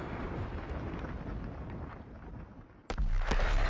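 Deep, drawn-out rumble of a fragmentation grenade explosion, easing off towards three seconds. Then a second, louder blast starts abruptly with a sharp crack and a heavy low rumble.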